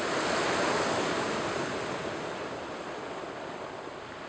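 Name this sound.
ocean waves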